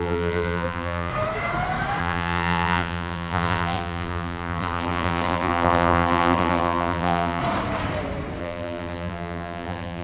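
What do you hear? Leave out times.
Toyota HiAce rally van's engine revving hard as the van is driven around a gravel stage, its pitch climbing steeply.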